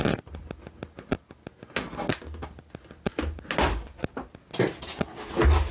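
A cardboard product box being cut open and handled: a small blade slitting the tape, with scattered sharp clicks, taps and cardboard rustling, the loudest knock about halfway through, then the box being pulled apart near the end.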